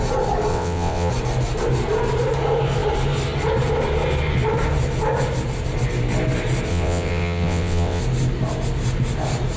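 Coloured pencil scratching and rubbing on drawing paper in repeated shading strokes, over a steady low hum.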